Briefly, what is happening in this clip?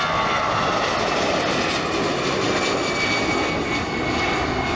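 An Airbus A320-214's twin CFM56-5B4/P turbofan engines at takeoff power during its takeoff run and lift-off.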